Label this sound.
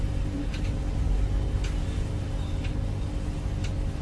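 clock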